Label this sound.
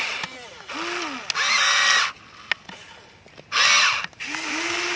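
RC excavator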